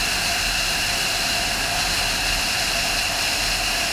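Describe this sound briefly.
Sportbike engine running at a steady cruise, mixed with loud, unbroken wind rush over the camera's microphone.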